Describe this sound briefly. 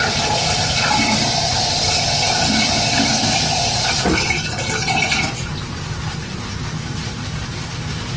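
Bathroom water tap running into the sink as a shaving brush is wetted for lathering.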